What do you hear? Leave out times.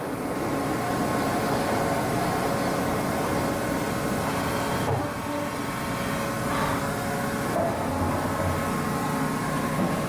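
Haas VF-4 five-axis CNC vertical machining center running with coolant spraying inside its enclosure.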